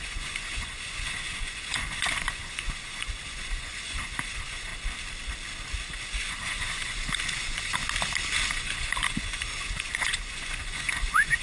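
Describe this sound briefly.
Dog sled gliding over packed snow: a steady hiss from the runners, with scattered sharp clicks and knocks from the sled.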